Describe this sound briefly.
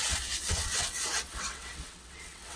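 Packing materials being handled while an item is packed into a shipping box: continuous rustling and rubbing, with a few soft knocks.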